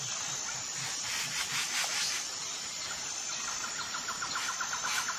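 Outdoor nature ambience: a steady hiss with a faint high thin tone. From about three and a half seconds in, a rapid trill of about a dozen clicks a second lasts roughly a second and a half, from a calling bird or insect.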